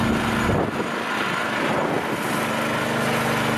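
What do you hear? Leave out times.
Engine of a small off-road vehicle running steadily under load as it drives across the bog.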